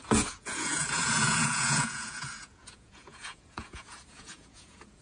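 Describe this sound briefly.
Needle and twine being drawn through the punched holes of a paper card: faint, irregular short rasps and rustles of thread on card.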